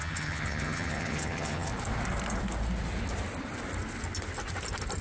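Metal hardware on a Siberian husky's harness and leash jingling as the dog walks, with a low rumble that swells and fades in the first half.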